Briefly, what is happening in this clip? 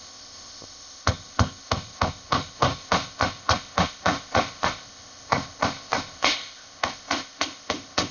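A few light knocks.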